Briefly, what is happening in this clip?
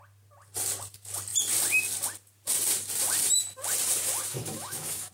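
Guinea pig squeaking in quick runs of short, soft squeaks while it rustles and shuffles about, the rustling coming in bursts.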